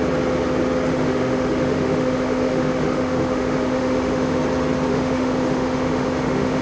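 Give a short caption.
Grain auger and the engine driving it running steadily with a constant hum as wheat is augered out of a truck trailer.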